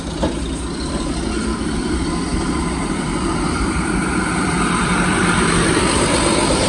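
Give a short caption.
Road traffic passing: a heavy truck's engine running by close, with other vehicles swelling past and fading away one after another.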